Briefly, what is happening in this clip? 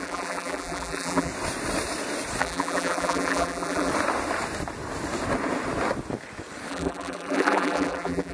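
Snowboards sliding and scraping over packed snow, a continuous rushing hiss that rises and falls from one moment to the next, with wind on the microphone.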